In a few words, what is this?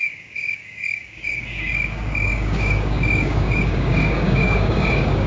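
cricket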